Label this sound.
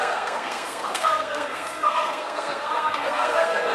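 people shouting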